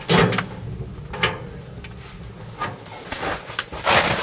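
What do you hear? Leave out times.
Handling noises: a few sharp knocks and clatters.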